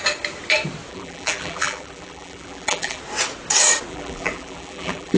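Metal canning lids and screw bands clinking against glass mason jars as they are set on and screwed down: about ten scattered light clicks, with one louder clink a little past the middle.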